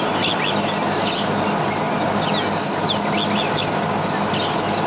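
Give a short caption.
Steady chorus of insects, a high, shrill, pulsing trill that never stops, with many short falling chirps scattered through it.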